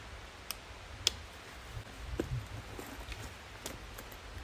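Gear being adjusted by hand: rustling and a few sharp clicks from a backpack strap and chest pouch, the loudest click about a second in, over a low steady rumble.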